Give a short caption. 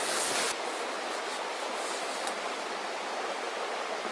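Steady rushing of a river stream.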